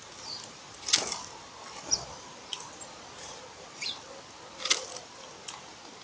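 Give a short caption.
A small seed-eating bird pecking and handling seed on a wooden feeder tray close to the microphone: scattered sharp clicks and taps.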